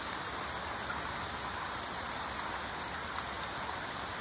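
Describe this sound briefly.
Heavy rain falling steadily, an even, dense hiss.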